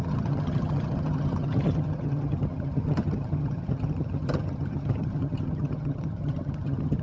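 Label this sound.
motorcycle engine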